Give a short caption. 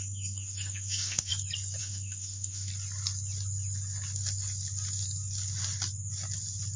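Irregular clicks, knocks and rustles of someone working by hand at ground level in mangrove mud, over a steady low hum and a steady high whine.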